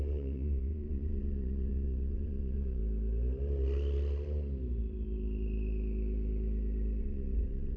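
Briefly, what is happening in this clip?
Acura NSX's twin-turbo V6 running through a PRIDE valved exhaust with catted downpipes, cruising with a steady exhaust note and a few short blips of throttle.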